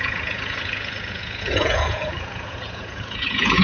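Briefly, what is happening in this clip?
Massey Ferguson tractor's diesel engine running, with a few brief louder swells over its steady sound.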